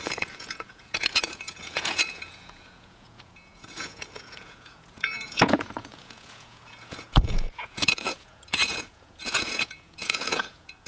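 Hand digging tools, a trowel and a serrated digger, scraping and stabbing into stony soil, giving a string of short scrapes and metallic clinks. A single dull thump comes about seven seconds in, and the strokes come faster near the end.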